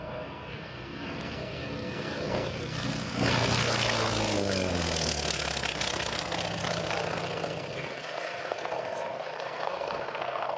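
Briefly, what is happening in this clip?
Grumman FM-2 Wildcat's Wright R-1820 nine-cylinder radial engine and propeller in a low fly-past.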